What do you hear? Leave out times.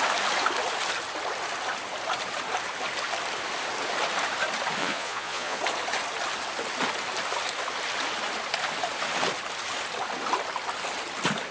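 Water lapping gently against a small boat's hull.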